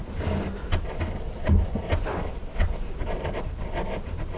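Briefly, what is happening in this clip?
Freshly sharpened chisel paring thin shavings off a softwood block in repeated slicing strokes: a faint, crisp scraping with scattered small clicks.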